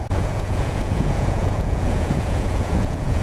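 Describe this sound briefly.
Motorcycle riding: the engine running with steady wind noise on the microphone.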